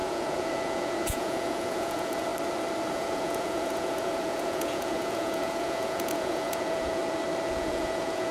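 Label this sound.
fan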